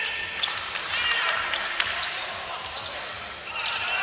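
Basketball dribbled on a hardwood court, a few sharp bounces over a low hubbub of voices in the arena.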